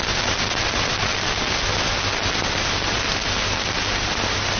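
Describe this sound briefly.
Steady hiss with a low hum and scattered irregular clicks and pops: the surface noise of an old film transfer, with no other sound.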